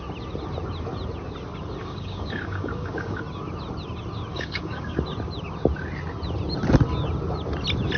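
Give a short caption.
A large flock of white chickens clucking, many short high calls overlapping continuously, a few of them louder, over a steady low hum.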